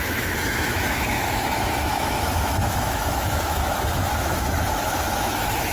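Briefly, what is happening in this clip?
Steady rushing noise of water falling in a waterfall fountain into its pool, with low wind rumble on the microphone.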